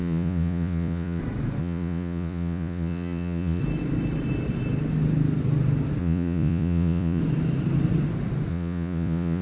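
A steady low hum, with a few faint short high-pitched tones about a third of the way in.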